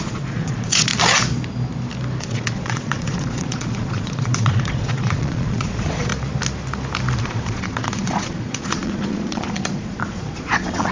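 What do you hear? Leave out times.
Plastic snack wrappers crinkling and rustling as they are handled, with scattered small crackles and crunches.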